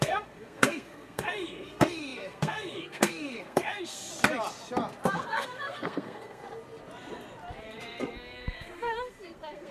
pounding mochi in Nara by Biagio Azzarelli